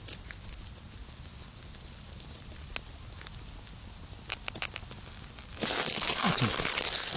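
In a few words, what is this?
ice scoop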